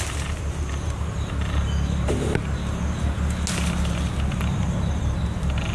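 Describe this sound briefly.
Leaves and stems being picked by hand: rustling, with a few sharp snaps, over a low steady outdoor rumble.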